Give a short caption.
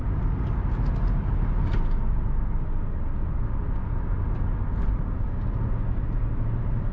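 Car driving.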